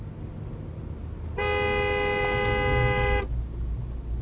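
A car horn sounding one steady, held blast of just under two seconds, starting about one and a half seconds in and cutting off sharply. It sits over the low hum of the car's engine and tyres, heard from inside the cabin.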